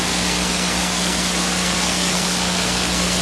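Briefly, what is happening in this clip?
Steady hiss and static with a constant low hum underneath, the noise of a blank stretch of videotape.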